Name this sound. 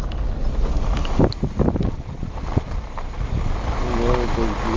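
wind noise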